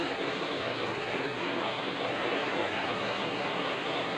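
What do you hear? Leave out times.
Fast, muddy water rushing through a concrete channel and churning into whitewater over a sunken log: a steady, rather noisy rush of water.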